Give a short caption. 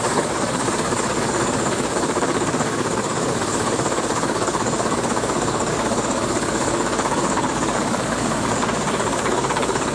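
Mil Mi-8-family twin-turbine heavy-lift helicopter hovering low overhead, its main rotor and turbines running loud and steady while it holds an underslung load.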